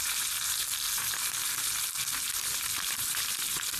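Hot coconut oil sizzling in a pan, with scattered small crackles and pops, as sambar powder is tipped in to be roasted in the oil.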